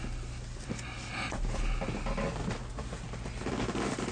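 Soft handling noise of sports cards being gathered off a tabletop mat, with rustling and a few light clicks, over a steady low electrical hum.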